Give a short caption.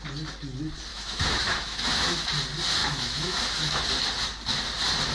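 Household things being handled around a wooden wardrobe.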